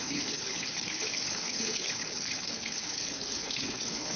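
Hot oil sizzling steadily in a frying pan around two corn-dough empanadas as they deep-fry.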